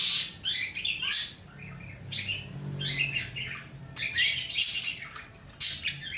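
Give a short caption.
Budgerigar warbling at length.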